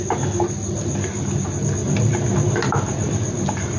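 Red silicone spatula stirring and scraping thickening milk kheer in a steel pot on the gas, with a few light knocks against the pot, the loudest near three seconds in. A steady high-pitched thin tone runs underneath.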